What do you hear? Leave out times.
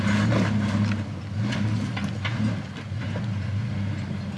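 Four-wheel-drive engines working up a steep rutted dirt climb. First a Toyota 80 Series LandCruiser's engine labours at low revs with its pitch rising and falling, among scattered clicks and knocks.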